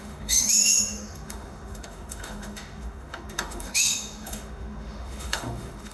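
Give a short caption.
Wet blue lovebird shaking the bathwater from its feathers in three short, high rustling bursts.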